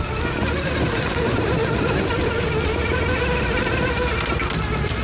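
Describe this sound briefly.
Electric motor and geared drivetrain of an Axial SCX6 1/6-scale RC crawler whining steadily as it crawls, the pitch wavering slightly with the throttle.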